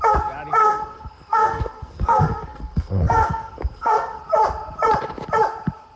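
Coonhound barking steadily at the tree, about two barks a second: a treeing bark, the sign the hound has a raccoon treed.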